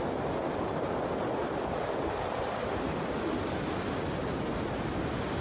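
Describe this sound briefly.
Atlantic surf breaking heavily against the shore and seawall, a steady rushing wash of waves with wind buffeting the microphone.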